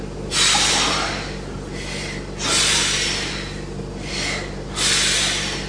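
Forceful breaths out, about four of them roughly two seconds apart, paced with dumbbell reps during a workout set.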